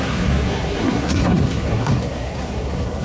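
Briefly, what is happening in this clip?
Ford Ranger 4x4 engine working steadily as the truck climbs a steep, rutted dirt track.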